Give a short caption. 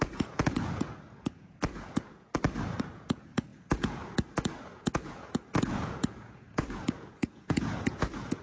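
FTS Sienna 197-shot firework cake firing a rapid barrage of shots and breaks.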